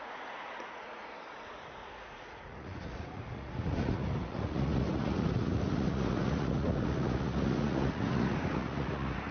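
Wind buffeting the microphone of a camera on a moving e-bike. The rumble gets much louder about two and a half to three and a half seconds in, as the bike pulls away from the junction and picks up speed.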